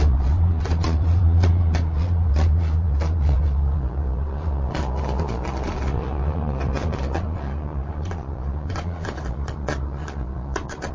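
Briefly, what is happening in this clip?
Scissors snipping through tent canvas in a quick, irregular series of sharp snips.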